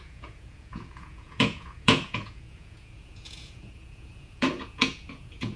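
A dozen or so sharp clicks and taps at uneven intervals, with the loudest pair about one and a half seconds in and another pair about four and a half seconds in. They come from a small screwdriver, tiny self-tapping screws and a gel blaster's plastic receiver being handled and set down on a wooden workbench as the screws are taken out.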